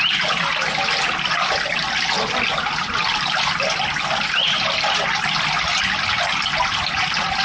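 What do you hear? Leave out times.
Water trickling steadily as a pool drains into a culvert that has been cleared of a beaver blockage.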